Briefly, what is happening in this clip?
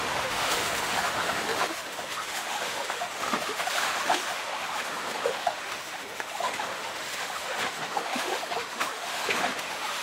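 Gentle moving water, a steady soft trickle with small scattered splashes and drips.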